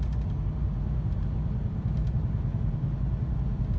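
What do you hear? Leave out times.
Semi truck cruising on the highway, heard from inside the cab: a steady low diesel engine drone mixed with road and tyre noise.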